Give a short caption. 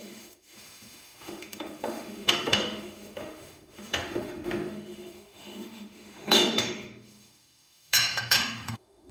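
Electric meat grinder's motor running steadily while it pushes ground chocolate through the plate.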